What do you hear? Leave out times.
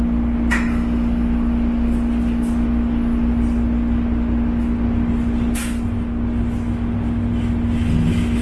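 Steady hum and hiss inside an East Rail Line train carriage: a constant droning tone over even noise.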